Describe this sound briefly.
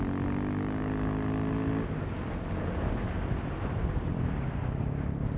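On-board sound of a KTM 690 SMC R's single-cylinder engine through a Sebring exhaust with the dB-killer removed, revs rising and falling through gear changes and throttle on the bends.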